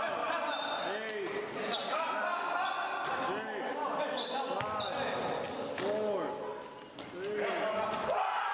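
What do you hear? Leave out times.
A basketball bouncing on a gym floor amid indistinct players' voices and calls, echoing in a large gymnasium.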